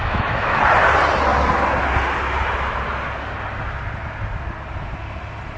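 John Deere 7530 tractor's six-cylinder diesel engine running steadily under load as it pulls a plough, a low drone. About half a second in, a broad rushing noise swells up, the loudest sound here, then fades over the next few seconds.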